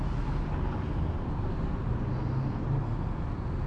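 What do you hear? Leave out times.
Delivery van's engine running close by, a low hum over general street traffic noise.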